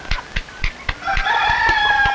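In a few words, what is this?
tortilla patting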